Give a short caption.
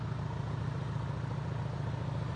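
Diesel locomotive working hard as it approaches and passes hauling a train of London Underground S-stock carriages.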